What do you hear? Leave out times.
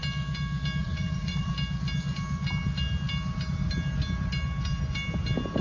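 Railroad crossing bell ringing rapidly over the low rumble of an approaching diesel locomotive, which grows louder.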